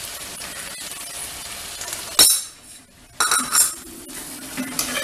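Brinjal and onions frying in a clay pot with a steady sizzle, broken about two seconds in by one loud, sharp clink. After a brief gap, a metal spoon scrapes and clatters in the pot as spice powder is stirred through the vegetables.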